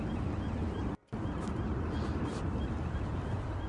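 Steady road and wind noise inside a moving van at speed, heard through a phone's microphone, with a brief cut-out about a second in.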